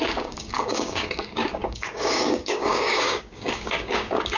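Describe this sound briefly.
Close-miked eating of instant black bean noodles (Jjapagetti) and green onion kimchi: continuous wet chewing, biting and crunching in irregular bursts.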